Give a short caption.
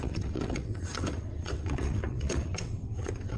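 Low steady rumble, which he takes for an airplane overhead, though he is not sure, under rustling and clicks from the phone being handled.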